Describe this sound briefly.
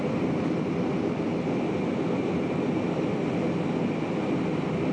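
Steady cabin noise of a twin-engine jet airliner climbing after take-off: the drone of the engines and airflow heard from inside the cabin, with a faint steady high whine over it.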